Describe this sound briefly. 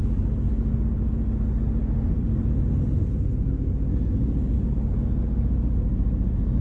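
Jet ski engine running at speed with water rushing past the hull.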